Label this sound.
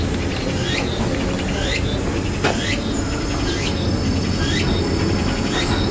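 animal chirps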